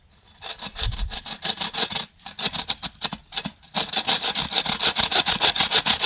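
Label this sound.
hand saw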